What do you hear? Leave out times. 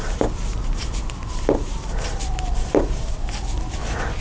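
Bamboo knitting needles clicking lightly as stitches are purled in bulky wool yarn.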